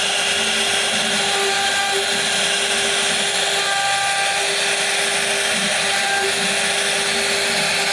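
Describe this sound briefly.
CNC router spindle running with a steady whine while its bit cuts recesses into a wooden board.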